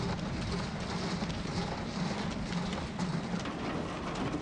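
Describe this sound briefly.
Ear corn clattering steadily up a metal chain-and-flight elevator and sliding from the wagon into its hopper, with the tractor that drives the elevator, a Farmall Super M-TA, running underneath.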